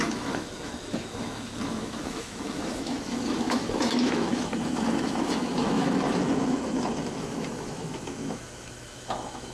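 Wooden toy train cars being rolled along wooden track, a low rattling rumble with scattered clicks and knocks of wooden pieces, loudest around the middle.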